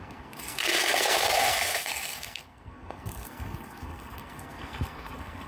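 Dried black chickpeas clattering loudly into a plastic bowl for about two seconds, then a thinner stream of water poured onto them to wash and soak them.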